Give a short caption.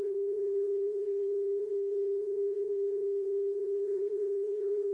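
Steady, pure mid-pitched tone from a 3D-audio slip-skid indicator, panned to the right to follow the ball as the aircraft is held in a slip with left rudder and right aileron.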